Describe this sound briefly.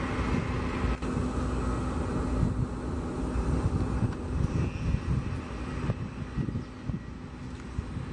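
Airliner jet engines heard from across the airfield.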